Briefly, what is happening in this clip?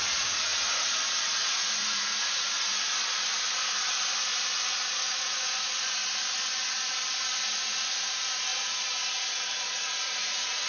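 Steady hiss of compressed air escaping, with a faint high whistle, slowly weakening.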